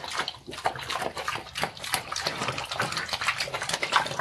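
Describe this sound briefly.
A pig eating wet slop of vegetable scraps from a trough: continuous wet slurping, smacking and chomping.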